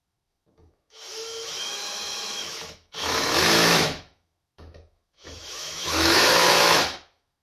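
Handheld electric drill-driver running in several bursts: a moderate run, then a louder full-speed run, a short blip, and a last run that builds up to full speed and stops.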